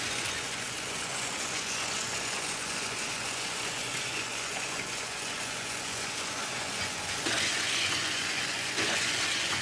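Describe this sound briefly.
Battery-powered Plarail toy trains running on plastic track.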